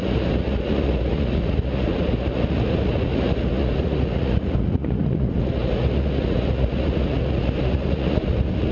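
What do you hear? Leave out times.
Wind rushing hard over the camera's microphone on a fast downhill run at about 40 mph: a steady, deep, loud rush with a few brief dips and faint knocks from the road.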